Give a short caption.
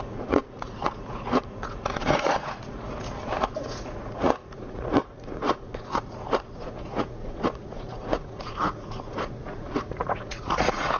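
Freezer frost being bitten and chewed: a dense run of sharp, squeaky crunches as the packed frost breaks between the teeth.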